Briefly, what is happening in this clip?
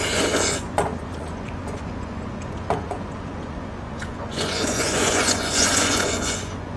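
Slurping kalguksu noodles and broth straight from the bowl: two long slurps.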